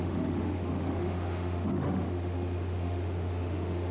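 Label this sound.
electric hum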